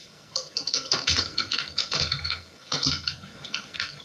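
Typing on a computer keyboard: an irregular run of quick key clicks starting about half a second in.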